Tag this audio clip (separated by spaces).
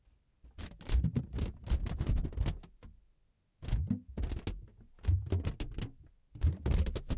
noise rustle thump